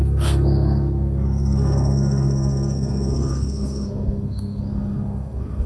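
Steady low hum, with birds chirping: a few short rising chirps and a high trill lasting about two and a half seconds.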